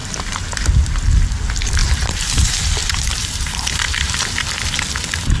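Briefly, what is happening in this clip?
Eggs sizzling and crackling as they fry in a frying pan over a Trangia alcohol burner.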